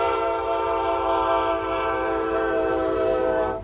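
Kansas City Southern locomotive's multi-chime air horn sounding one long, steady chord blast for the grade crossing, cutting off sharply near the end. The train's low rumble runs under it.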